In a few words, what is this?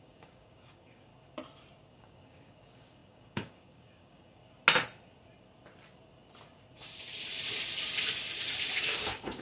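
water tap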